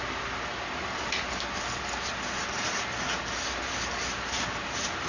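Paint being brushed onto a plywood tabletop: after about a second of soft hiss, quick scratchy back-and-forth brush strokes, about three a second.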